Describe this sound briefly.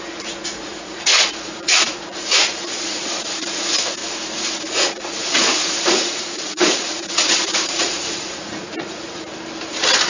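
Plastic grocery bags rustling and crinkling as they are carried, broken by several sharp knocks and thumps.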